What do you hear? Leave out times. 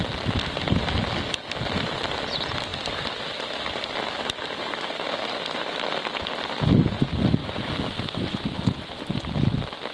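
Steady hiss of rain falling, with wind buffeting the microphone in irregular low gusts.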